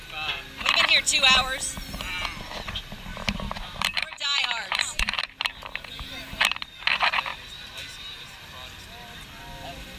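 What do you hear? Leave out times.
Riders on a fairground ride laughing and calling out.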